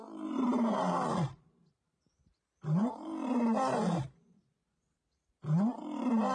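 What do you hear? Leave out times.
Male lion roaring in a full bout: about five long, deep roars, each rising and falling in pitch.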